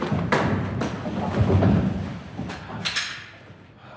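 Hand-to-hand fighting against an attacker in a padded protective suit: blows thudding on the padding and boots scuffling on a wooden floor, with several sharp thumps, the loudest about half a second in.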